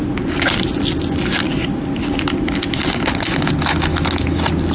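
A small plastic bag of tiny metal jewelry findings crinkling and crackling as it is handled, in a quick run of small irregular crackles.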